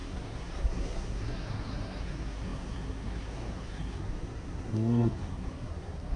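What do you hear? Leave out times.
Steady rush of river rapids.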